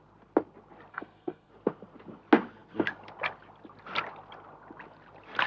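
Scattered small splashes, drips and knocks of sea water and wet bodies against a small boat as a soaked person is pulled out of the sea and aboard.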